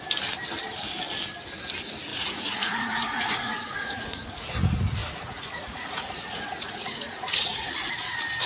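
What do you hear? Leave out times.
Water hissing and splashing.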